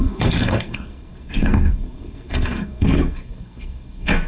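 Plastic Cobi building bricks and axle pieces being handled and pressed together: about five short clicks and rattles, roughly a second apart.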